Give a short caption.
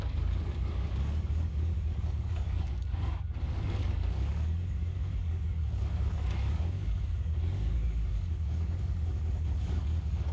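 Nissan SR20DET turbo four-cylinder engine running steadily on a freshly installed Megasquirt plug-and-play ECU, a dense low rumble.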